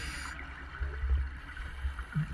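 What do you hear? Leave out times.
Underwater sound of a scuba diver breathing on a regulator, heard through a camera housing.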